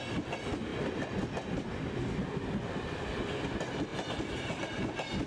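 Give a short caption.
Passenger coaches of a departing train rolling past at low speed, their wheels clattering over rail joints and points.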